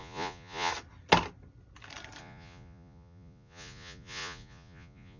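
Small clear plastic bag of CPU-cooler mounting brackets crinkling and rustling in the hands in short spells, with one sharp click about a second in.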